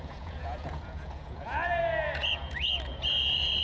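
A loud shout about halfway through, then a high-pitched whistle: a short note, a quick rising note, and a held note of about a second near the end. A steady low rumble runs underneath.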